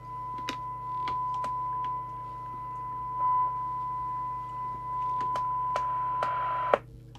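Steady 1 kHz test tone from a Midland 77-095 CB radio's loudspeaker, received from a signal generator, growing louder and softer with clicks as the squelch preset is turned. About seven seconds in, the squelch closes with a click and the tone cuts off, leaving a low mains hum.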